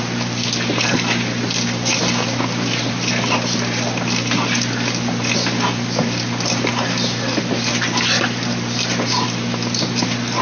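A tortoise biting and chewing shredded yellow food, heard as faint, irregular little crunches and clicks over a steady low hum.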